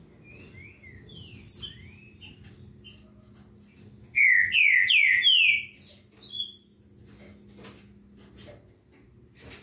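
Caged songbirds calling: scattered soft chirps, then a quick, loud phrase of about four notes about four and a half seconds in, followed by two short notes.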